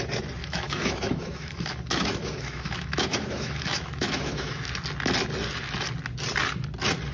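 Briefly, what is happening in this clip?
Dry cat kibble rattling and scraping against a plastic scoop and plastic storage bin as it is stirred and scooped: a continuous clatter of many small hard pieces.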